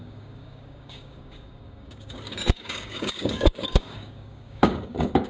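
Loose steel automatic-transmission parts (clutch drums, gears, plates) clinking and knocking against each other as they are picked through on a metal workbench. The clatter starts about halfway in, with several sharp knocks, over a steady low hum.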